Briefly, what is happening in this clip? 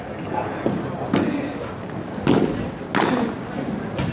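Padel ball struck back and forth in a rally.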